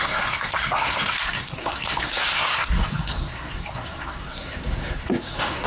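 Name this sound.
water splashing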